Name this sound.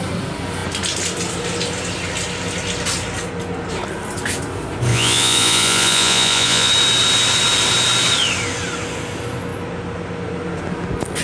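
hand dryer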